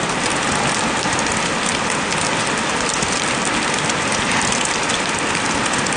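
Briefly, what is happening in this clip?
Rain and wet snow falling on leaves and ground: an even hiss throughout.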